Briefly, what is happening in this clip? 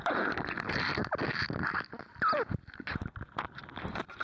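Handling noise on a waterproof compact camera under water: a dense run of irregular clicks, knocks and scrapes as an octopus's arms grip and pull at the camera body, with a few short bubbling gurgles.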